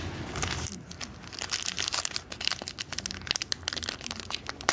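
Shiny foil wrapper of a Contenders football card pack crinkling and tearing as it is handled and opened by hand, with a dense run of sharp crackles from about a second in.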